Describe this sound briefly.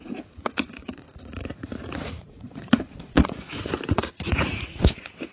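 Packaging being handled and opened, with tearing and crinkling rustles and scattered sharp knocks and taps as the box is moved about.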